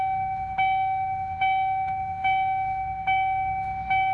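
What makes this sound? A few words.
crossing bell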